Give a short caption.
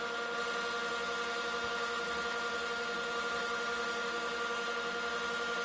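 Wood lathe running at a steady speed: an even motor hum made of several steady tones, with no change in pitch or level.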